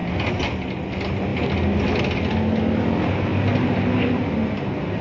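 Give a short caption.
Heard inside a moving city bus: steady running and road noise, with the cabin's fittings rattling and clicking now and then.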